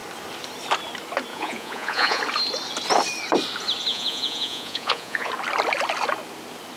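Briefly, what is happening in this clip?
Canoe on the move: irregular short swishes of a paddle through the water and sharp knocks against the canoe's hull.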